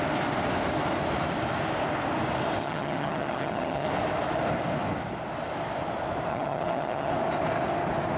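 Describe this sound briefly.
Kenworth semi tractor's diesel engine running as the truck pulls a loaded lowboy trailer slowly past.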